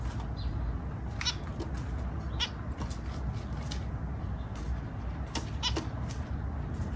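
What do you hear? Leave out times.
Zebra finches giving short, nasal, beeping calls, a dozen or so spaced irregularly, over a steady low background rumble.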